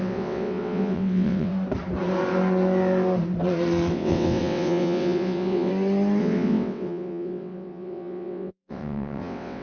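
Racing car engines running loud at high revs, one note held steady while another rises and falls in pitch for several seconds as the throttle is worked; the sound drops out for an instant near the end.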